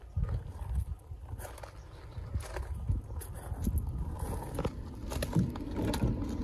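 Footsteps crunching on loose gravel, irregular steps and scuffs as someone walks slowly alongside a parked car, over a low rumble.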